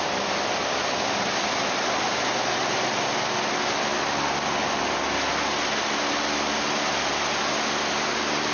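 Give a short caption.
Strong current rushing and churning white through a sluice gate around a loaded barge's hull, with the barge's engine running steadily under load as it pushes upstream.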